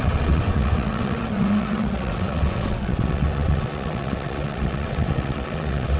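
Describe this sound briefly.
CAT 320EL hydraulic excavator's diesel engine running steadily under hydraulic load as the boom and stick are worked.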